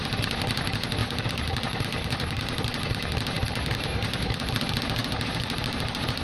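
Speed bag punched fast with alternating fists: a continuous, even rattle of rapid strikes against the rebound board.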